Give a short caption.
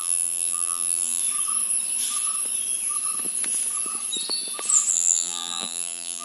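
Outdoor birdsong and insects.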